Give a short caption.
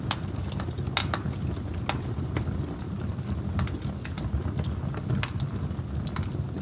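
Wood fire crackling, with scattered sharp pops over a steady low rumble of flames and a pot boiling on the fire.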